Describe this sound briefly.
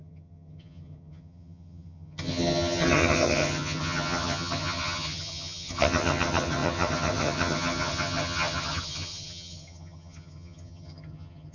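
1960s "Standard" Instanto tankless toilet flushing through its chrome flush-valve piping.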